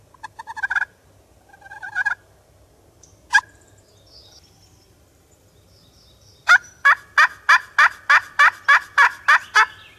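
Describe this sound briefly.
Turkey yelping: a few scattered single notes and short quick bursts.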